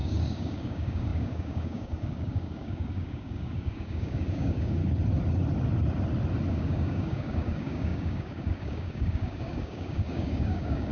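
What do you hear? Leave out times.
Sea waves breaking and washing up a sandy beach: a steady rushing noise that swells and eases with each wave.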